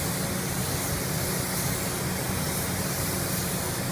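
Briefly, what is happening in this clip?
Steady rushing hiss of compressed-air spray painting in a paint booth: the spray gun's air jet together with the booth's ventilation, running without a break at an even level.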